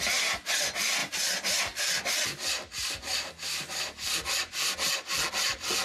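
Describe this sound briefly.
Hand tools working a maple board: rapid, evenly repeated rasping strokes of a hand saw resawing it.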